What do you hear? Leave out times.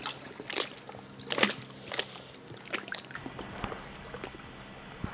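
Water splashing and sloshing in irregular strokes as a person in a drysuit wades into a shallow creek pool and lies face-down.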